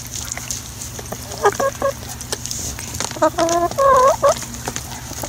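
Backyard chicken pullets clucking as they feed: a short call about two seconds in, then a longer run of clucks near the end. Light ticks of beaks pecking food run through it.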